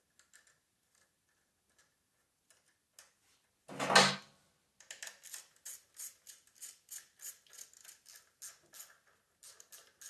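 Small ratchet wrench clicking in a steady run of about three clicks a second through the second half, as a small bolt is snugged by hand. A single louder knock comes about four seconds in, with faint metal taps before it.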